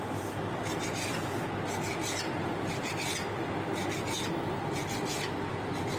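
Kitchen knife cutting slits through a sheet of bread dough, its blade scraping on the stone countertop in short repeated strokes that come in quick runs with short pauses.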